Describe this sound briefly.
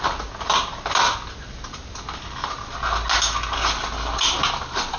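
Slot-car packaging being opened and handled by hand: irregular sharp plastic clicks and taps with some crinkling.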